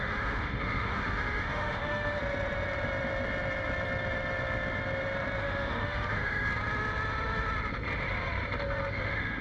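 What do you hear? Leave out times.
John Deere 850J crawler dozer travelling over dirt, heard from under the machine: its diesel engine and hydrostatic drive run with a loud, steady whine over a low rumble.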